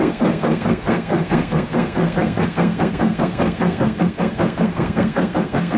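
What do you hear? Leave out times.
Steam locomotive 51456, an L&YR 0-6-0 saddle tank, pulling away from a stand.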